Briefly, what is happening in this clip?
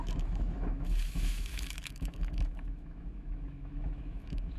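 A car's engine driven hard on a dirt track, heard from inside the car.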